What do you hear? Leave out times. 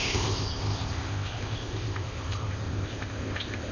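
Street traffic passing close by.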